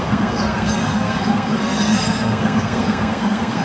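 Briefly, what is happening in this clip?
Steady low mechanical rumble, like a running motor or machine.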